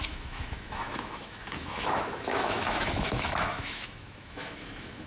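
Sheets of paper rustling and sliding as a written page is moved aside for a blank one, with a sharp tap about two-thirds of the way through.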